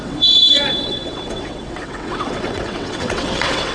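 A referee's whistle blows once, short and shrill, about half a second in, over faint open-air rink ambience. A single sharp knock follows near the end.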